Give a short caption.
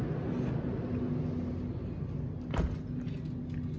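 Steady low hum of a store's refrigerated cooler.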